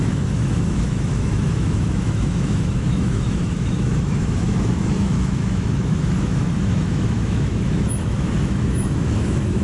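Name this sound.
level crossing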